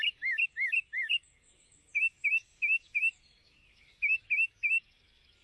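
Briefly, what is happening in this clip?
Northern mockingbird singing: a string of varied phrases, each repeated several times in a row before switching to the next.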